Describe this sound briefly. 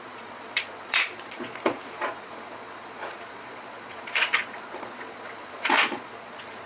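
Plastic clips and housing of a COM2003 steering column switch module clicking and clacking as it is prised apart by hand. About fifteen scattered, sharp clicks.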